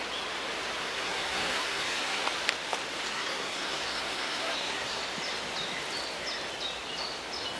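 Wind blowing through leafy trees, a rustling that swells and then eases, while a small bird repeats short high notes about twice a second. Two light clicks about two and a half seconds in.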